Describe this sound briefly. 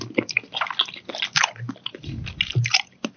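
Metal fork clicking and scraping against the inside of a glass jar of green olives, very close to the microphone.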